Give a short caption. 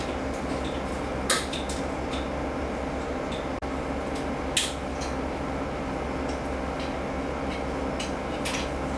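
Precision screwdriver and rusty metal model-aircraft parts clinking and scraping against a stainless steel tray.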